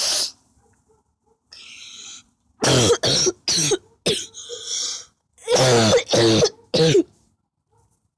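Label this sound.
person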